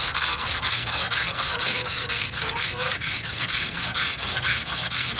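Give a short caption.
Steel dowel-machine cutter blade being rubbed quickly back and forth on a wet whetstone.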